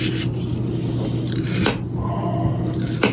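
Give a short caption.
A knife carving seasoned ash wood: a few short scraping cuts.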